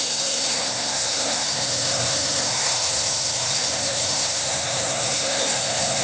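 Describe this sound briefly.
Chainsaw running at high revs while carving wood.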